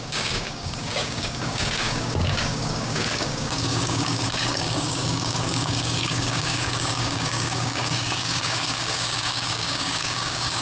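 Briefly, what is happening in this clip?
Kitchen prep and cooking sounds.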